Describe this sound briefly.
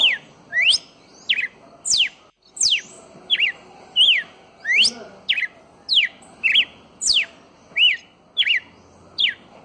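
Red-cowled cardinal singing.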